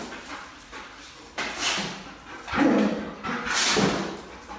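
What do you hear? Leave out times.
A dog searching among cardboard boxes on a tile floor: a series of short, noisy bursts of breathing and movement.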